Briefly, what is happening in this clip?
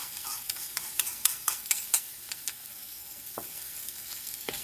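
Sliced chicken sizzling in a hot steel wok while a wooden spatula stirs it, scraping and tapping against the pan.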